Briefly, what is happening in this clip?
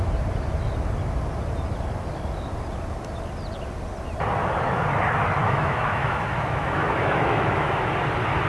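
Airplane engines heard outdoors.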